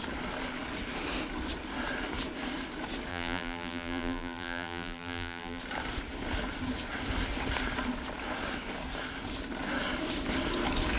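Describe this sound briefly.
Mountain bike being ridden along a dirt trail.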